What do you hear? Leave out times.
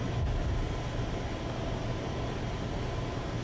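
Inside a JR East 205-series 500 electric train moving slowly on a shunting run: a steady low hum of the running train.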